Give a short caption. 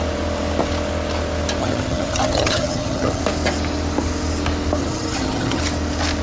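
Excavator's diesel engine running steadily, with scattered scrapes and knocks of hoes and shovels working in mud.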